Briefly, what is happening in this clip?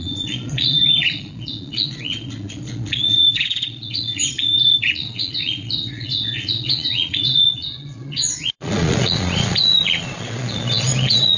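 Female prenjak calling in quick runs of short, sharp, high chirps, over a steady low background hum.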